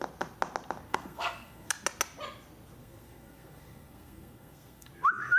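A person calling a puppy: a run of quick clicking sounds, then, after a pause, a short whistle that rises in pitch in little steps near the end.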